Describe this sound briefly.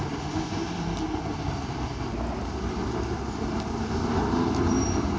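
Porsche 981 Boxster's flat-six engine driving in city traffic.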